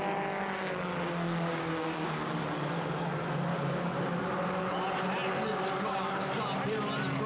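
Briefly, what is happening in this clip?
A pack of four-cylinder stock cars racing on a short oval track, several engines at once rising and falling in pitch as they accelerate down the straights and lift for the turns. The sound is loud and continuous.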